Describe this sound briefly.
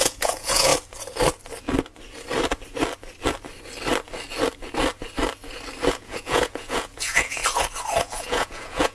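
Thin pale-green ice being bitten and chewed close to a clip-on microphone: a dense, continuous run of sharp crunches and crackles.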